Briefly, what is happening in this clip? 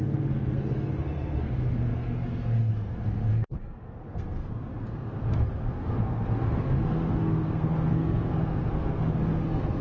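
Steady low rumble of road and engine noise inside a moving car's cabin.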